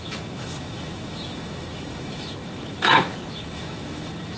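A sharp plastic clack about three seconds in, with a couple of faint ticks early on: cats' paws batting at a hard plastic cat-and-mouse track toy.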